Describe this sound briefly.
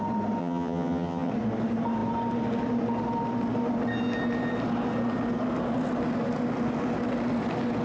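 A pack of kyotei racing boats' two-stroke outboard motors running together at racing speed.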